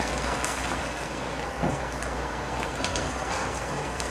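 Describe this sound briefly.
Hot oil sizzling steadily as rice pakoda batter deep-fries in a kadai.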